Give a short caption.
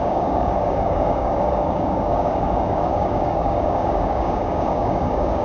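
Commuter train running at steady speed, heard from inside the car: an even rumble and rolling noise from the wheels on the track, with no announcements or braking.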